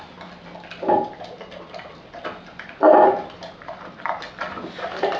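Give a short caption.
Australian Kelpie eating a raw BARF meal from a glass bowl: irregular wet chewing and licking.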